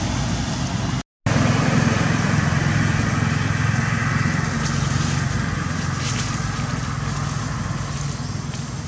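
Steady low engine rumble of a motor vehicle running, over an even hiss; the sound cuts out completely for a split second about a second in.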